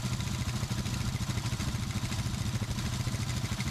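Polaris ATV engine idling steadily, with an even low exhaust pulse.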